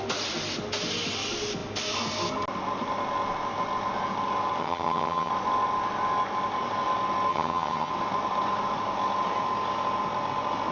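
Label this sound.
spray gun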